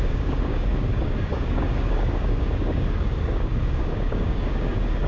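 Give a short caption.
Steady low rumble of a car driving, heard from inside its cabin: engine and tyre noise with wind buffeting the microphone.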